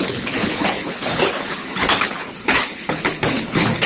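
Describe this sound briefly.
Hard plastic crates clattering and knocking against each other as they are pulled from a heap and tossed into stacks: many quick, overlapping knocks with no pause.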